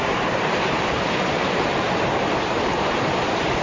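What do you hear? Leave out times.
Lake waves breaking on a stony shore: a steady, unbroken wash of surf from many small breakers.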